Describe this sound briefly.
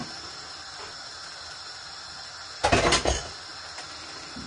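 Mushrooms, onion and eggs sizzling in a nonstick frying pan while a wooden spatula scrapes and knocks against the pan.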